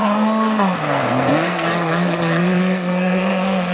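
Small hatchback rally car's engine at high revs on a gravel stage. The revs drop sharply about a second in, then climb back and hold steady as the car slides through the corner.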